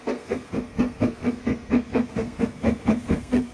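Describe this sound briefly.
BR Standard Class 4MT steam locomotive No. 75078 working towards the listener, its regular exhaust beats growing steadily louder as it approaches.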